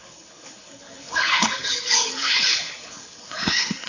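Macaques screaming: shrill, wavering squeals in two bouts, a longer one from about a second in and a short one near the end.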